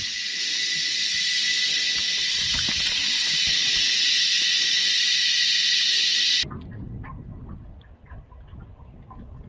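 A steady high-pitched hiss with a constant thin whine through it, cutting off abruptly about six and a half seconds in; after that only faint scattered ticks and clicks over a low rumble.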